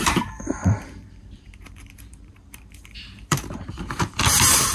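Light clicks of screws and a screwdriver handled against the plastic housing of a vacuum cleaner head, then, about three-quarters of the way in, a powered screwdriver whirring steadily as it drives a screw home.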